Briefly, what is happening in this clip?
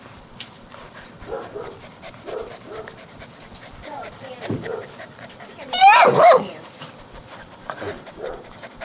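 Young puppies making small short whimpers and yips.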